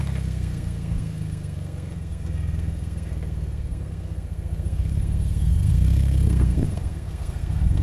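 A Jeep Wrangler Unlimited's engine pulling steadily at low speed as the Jeep crawls its big tyres up and over boulders, with a few sharp clicks at the start. The revs rise and fall several times in the last few seconds as the driver feeds throttle to climb the rock.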